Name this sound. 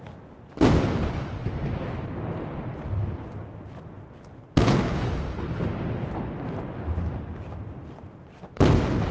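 salute cannon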